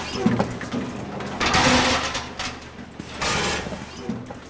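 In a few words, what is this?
bolts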